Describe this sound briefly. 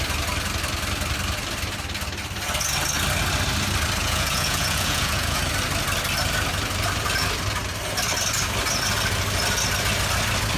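The engine of a 1927 Indiana dump truck running steadily as the truck drives slowly.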